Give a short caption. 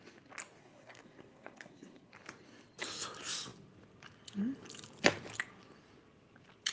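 A person biting and chewing food close to the microphone, in irregular short bursts with mouth clicks between quieter stretches.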